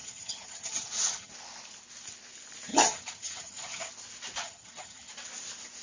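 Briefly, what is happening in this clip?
Whippet puppies eating kibble from a metal pan, with small clicks and rustling from their mouths and paws in the wood shavings.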